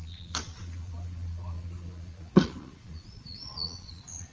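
A single sharp knock about halfway through, the loudest sound, over a steady low rumble. A few short high bird chirps follow near the end.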